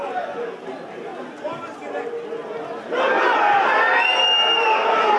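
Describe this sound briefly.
Players' shouts and calls echoing around the pitch.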